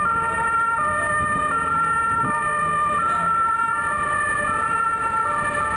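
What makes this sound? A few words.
siren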